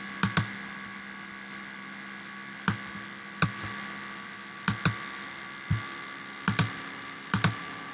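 Computer mouse clicking: about ten sharp clicks at irregular intervals, several in quick pairs like double-clicks, over a faint steady hum.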